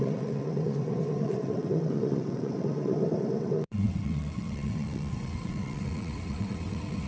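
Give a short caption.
Truck engine running steadily.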